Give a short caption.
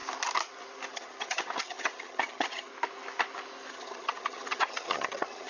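Stiff plastic blister packaging being pried and pulled apart by hand: a long run of irregular crackles, crinkles and sharp snaps.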